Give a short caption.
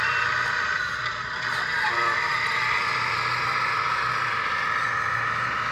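Sound module of a 1/14-scale RC King Hauler truck playing a simulated diesel engine through its small speaker, the pitch gliding up and down as the truck moves.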